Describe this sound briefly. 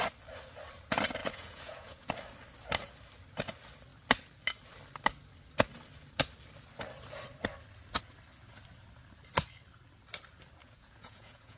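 Hand hoe chopping into dry earth to dig a trench.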